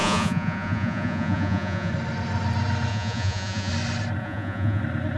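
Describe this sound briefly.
A steady, loud low rumble.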